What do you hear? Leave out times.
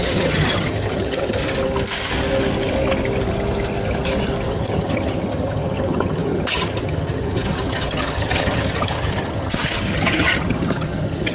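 Pruning a Japanese maple: scattered sharp snaps and cracks as branches are cut.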